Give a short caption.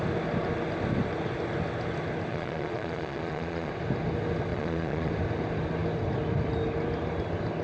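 Diesel tractor engine running steadily under load, dragging a levelling board through flooded paddy mud.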